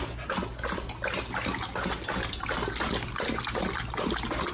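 A Doberman and a pit bull lapping water from their bowls: a quick, irregular run of wet laps and splashes.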